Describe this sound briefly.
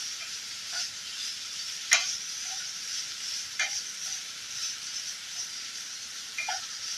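Shredded cabbage, capsicum and carrot sizzling in oil in a nonstick pan as they are stir-fried, with a wooden spatula tossing them and knocking against the pan a few times.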